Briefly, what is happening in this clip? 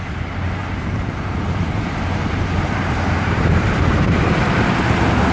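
1955 Ford Thunderbird's 292 Y-block V8 running as the car drives up, its low exhaust note growing steadily louder as it approaches.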